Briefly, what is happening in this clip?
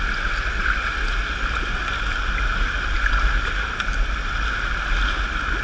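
Sea water sloshing and lapping around a sea kayak's hull as it is paddled through chop, with wind rumbling on the microphone.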